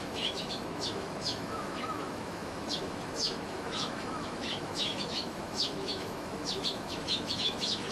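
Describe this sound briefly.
A flock of Eurasian tree sparrows chirping: many short, sharp high chirps, several birds at once.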